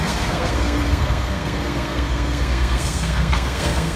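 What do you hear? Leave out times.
Diesel engine of a high-reach demolition excavator running steadily, with a few faint knocks.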